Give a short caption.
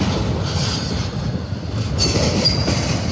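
Double-stack container train's well cars rolling past close by: a loud, steady rumble of steel wheels on rail, with clicks and knocks from the wheel trucks and brief high-pitched wheel squeals a few times.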